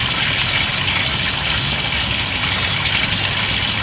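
Steady trickle and splash of water falling between the tiers of a barrel garden fountain.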